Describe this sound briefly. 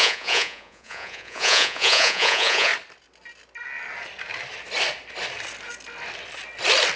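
Micro RC car driving on a smooth hard floor, its small electric motor whining and its tyres skidding in about five short bursts with brief pauses, as it drifts and spins donuts.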